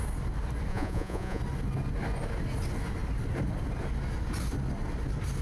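Inside a moving NJ Transit commuter train car: the steady, loud low rumble of the train running, with the wheels clicking now and then over rail joints.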